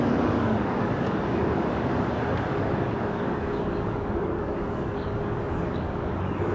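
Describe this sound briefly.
Steady street-traffic noise.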